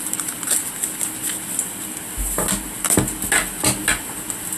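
Tarot cards being handled: scattered faint taps and clicks, with a few sharper ones in the second half.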